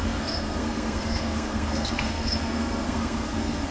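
Steady low hum, with a few faint, short high chirps spaced a second or so apart, typical of house crickets kept as feeder insects.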